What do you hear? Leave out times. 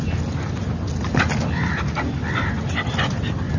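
A dog.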